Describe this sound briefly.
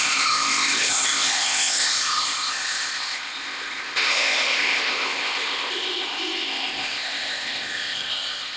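Cutoff wheel spinning up and grinding through a sheet-steel pedal support bracket held in a vise, cutting a notch in several passes with brief pauses.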